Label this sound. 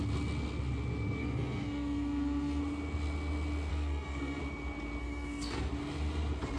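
garbage truck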